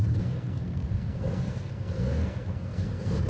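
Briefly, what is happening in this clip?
Classic Nissan Skyline C110 'Kenmeri' engine revving up and easing off several times as the car drives through a lot.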